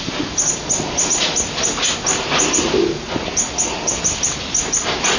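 Short, very high-pitched chirps, many of them in quick pairs, repeating about three or four times a second with a brief pause near the middle, over faint rustling.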